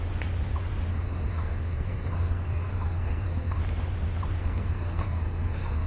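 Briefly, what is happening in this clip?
Steady high-pitched insect chorus, like crickets.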